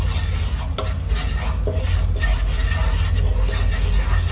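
Spice powders frying in oil in a nonstick pan over a low flame, with a steady sizzle while a spatula stirs and scrapes them, knocking lightly against the pan a few times.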